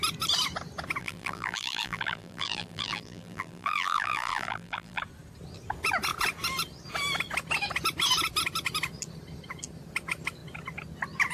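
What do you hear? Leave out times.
Bird calls, short repeated pitched notes, mixed with many sharp clicks and rustles while a caught bird is handled at a mist net.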